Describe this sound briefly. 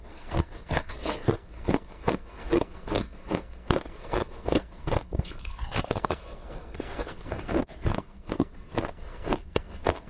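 Clear ice being bitten and chewed close to a clip-on microphone.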